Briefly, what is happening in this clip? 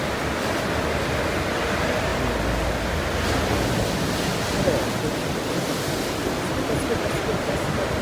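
Sea surf breaking and washing up a sandy beach: a steady rush of waves, with wind buffeting the microphone at times.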